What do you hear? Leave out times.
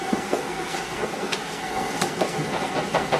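Bristle brush working oil paint on a canvas.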